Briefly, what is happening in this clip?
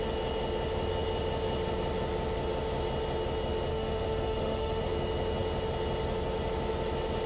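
EMD 12-710G3C-EC twelve-cylinder two-stroke diesel prime mover of an F59PHI locomotive idling steadily: a fast low pulse under a constant whine.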